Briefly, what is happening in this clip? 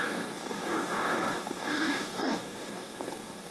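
A few short sniffs.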